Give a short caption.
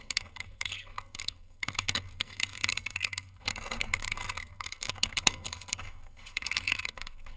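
Budgerigars at close range, their beaks and claws making a steady run of clicks, taps and scrapes against the camera and the cage wire.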